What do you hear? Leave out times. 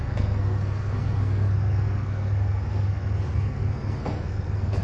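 Diesel locomotive of a passenger train pulling slowly through the station.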